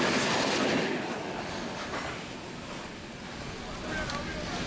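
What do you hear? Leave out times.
Freight train passing close by: a loud rumble of wagons with wheels clicking over the rail joints.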